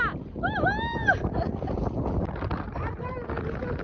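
Wind buffeting the microphone, with a person's excited whooping voice, one rising-and-falling whoop about a second in and a held cry near the end.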